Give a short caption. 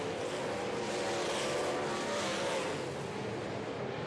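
Dirt-track modified race cars running laps, their engines rising and falling in pitch through the turns, with a few louder swells as cars pass close by.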